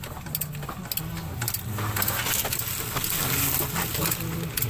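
Scattered light clicks and metallic taps, irregular and close together, from tools and parts being handled, over a faint low hum.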